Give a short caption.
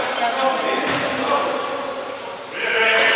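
A basketball bouncing on a wooden gym floor, with players' voices echoing in a large hall.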